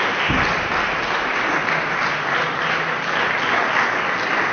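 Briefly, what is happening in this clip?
Audience applauding.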